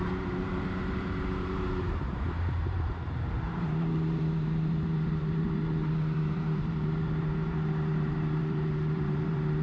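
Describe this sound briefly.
Triumph Speed Triple 1200 RS inline-three engine through an SC Project CRT aftermarket muffler, heard from an on-board camera while riding, with wind rush over the microphone.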